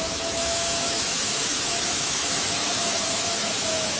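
Hydraulic freight elevator running as its car travels in the shaft: a steady, even hiss with a faint steady whine in it.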